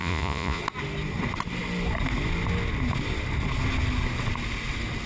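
Sea-Doo personal watercraft engine running under way, its pitch rising and falling several times as the throttle changes, over the wash of water and wind, with a few sharp knocks.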